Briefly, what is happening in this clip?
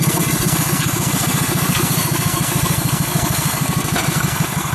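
Kohler engine driving a bandsaw sawmill while the blade cuts a log, running at a steady high pitch.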